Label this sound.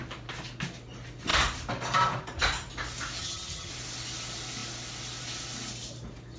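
dishes and tap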